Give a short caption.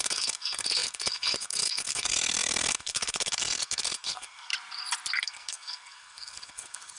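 A turned walnut handle being hand-sanded with an abrasive pad.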